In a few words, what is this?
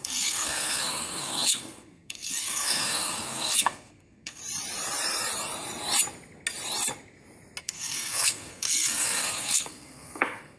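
sharpening stone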